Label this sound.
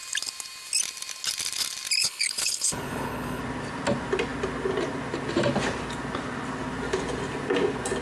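marker pen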